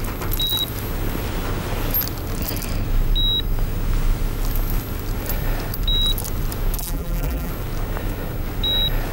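Hospital patient monitor beeping faintly: one short high beep about every three seconds, over a low steady hum and a few soft clicks.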